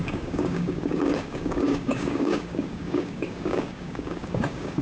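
A person biting into and chewing a Subway sub bite, a small bread roll with beef filling: faint, irregular mouth sounds of chewing with soft crunches of the bread.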